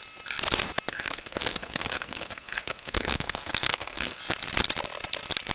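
Small plastic clicks and scrapes from a DJI Mavic Air 2 drone's body and arms being handled and worked on by hand. A busy run of sharp clicks starts about half a second in.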